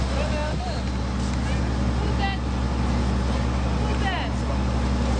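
Engine running steadily with a low, even hum, under scattered chatter of voices.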